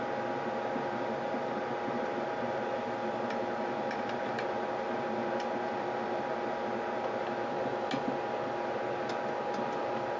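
A handful of light metal clicks from an Allen key tightening the build-plate screws of a Kelant Combat S500 resin 3D printer, the sharpest about seven and a half seconds in, over a steady fan-like hum with two steady tones.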